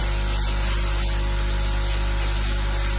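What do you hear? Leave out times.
Steady electrical mains hum, strongest at its deep fundamental, with a buzz of many steady higher tones over it, unchanging throughout.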